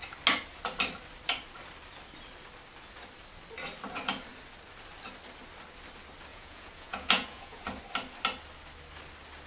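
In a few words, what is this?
metal tools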